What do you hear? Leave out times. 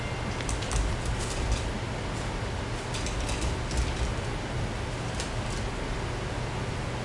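Two ringing clinks from a small stainless steel bowl struck by a toucan's beak.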